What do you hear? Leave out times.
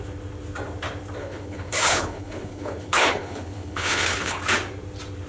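Handling noise as a plastic underfloor-heating pipe is bent and fastened to steel mesh laid over foam boards: irregular scrapes and clatters.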